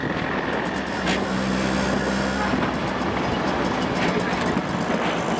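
Vehicle driving along a road: steady tyre, wind and traffic noise, with an engine hum coming in for about a second and a half near the start.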